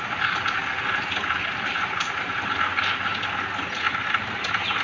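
Rain falling: a steady hiss with scattered sharp ticks of drops.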